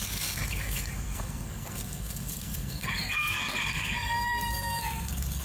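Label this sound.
rooster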